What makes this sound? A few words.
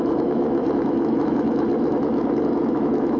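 drag motorcycle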